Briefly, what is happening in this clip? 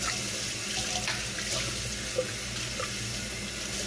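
Kitchen tap running steadily into a stainless steel sink, the stream splashing over blender parts being rinsed by hand.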